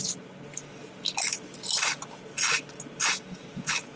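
A person chewing a crunchy snack, about five short crunches in the mouth.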